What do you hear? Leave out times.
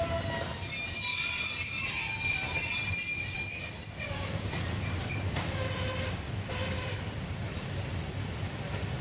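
Unicom Tranzit freight train's loaded flat wagons rolling past: a steady rumble with wheels clicking over rail joints.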